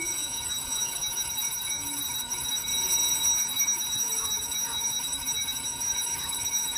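Electric platform departure bell ringing continuously, a loud high metallic ring that stops abruptly at the very end. It is the warning that the train is about to leave.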